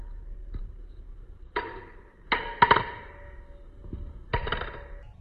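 Henninger Designs Telesto butterfly knife (balisong) clacking as it is flipped: a handful of sharp metallic clicks with a short ring as the handles strike each other and the blade, then a low thump near the end.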